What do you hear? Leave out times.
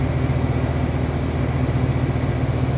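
A vehicle engine idling steadily, a low hum with outdoor street background noise. The background level shifts a few times.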